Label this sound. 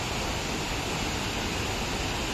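waterfall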